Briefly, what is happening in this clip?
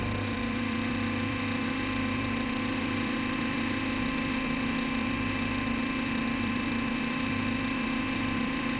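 Radio-controlled copter's motor and rotor running steadily, heard from a camera mounted on the aircraft itself, so the motor fills the sound.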